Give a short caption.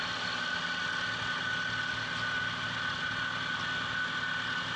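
Milling machine spindle running with a steady high whine while its cutter machines a metal bracket under flowing coolant.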